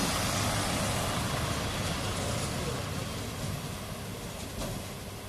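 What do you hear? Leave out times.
A MÁV Bzmot diesel railcar running past.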